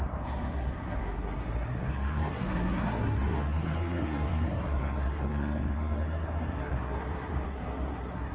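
Siemens-Duewag Sheffield Supertram pulling away from a stop: a low rumble with a motor tone that rises in pitch about two to three seconds in, then holds steady. The sound cuts off abruptly near the end.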